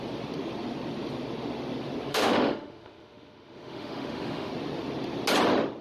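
Two 9mm pistol shots from an Arex Rex Alpha, about three seconds apart, slow aimed fire in an indoor range lane, over a steady hiss.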